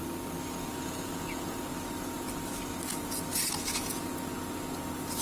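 A cardboard baseball card being handled and turned over in the fingers: a sharp click about two and a half seconds in, brief rustling just after, and a couple of light ticks near the end, over a steady low hum.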